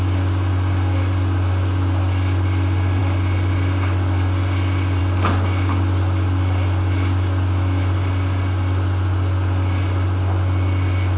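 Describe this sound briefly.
Caterpillar tracked excavator's diesel engine running steadily and loud while it demolishes a house, with three sharp cracks of the structure breaking spread through.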